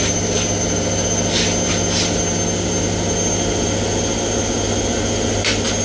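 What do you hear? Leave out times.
Washing machine with its drum spinning.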